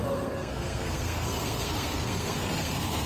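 Traffic on a rain-wet street: a tram passing with a steady motor whine that fades about half a second in, then a car's tyres hissing on the wet road.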